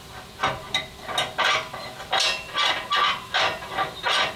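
A hand tool working against the aluminum channel of a flatbed frame: about ten short metallic knocks and scrapes at an uneven pace.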